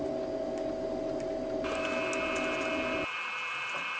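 Steady electric whine of bench rework equipment. A low tone runs with a higher whine of several tones joining about two seconds in, and the low tone drops out shortly before the end.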